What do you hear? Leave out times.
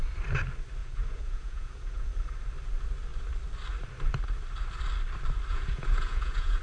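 Skis sliding and scraping over snow, with a steady low wind rumble on the microphone and a few sharp clicks.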